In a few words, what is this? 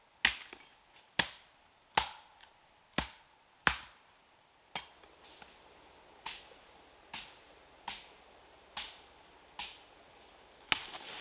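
impacts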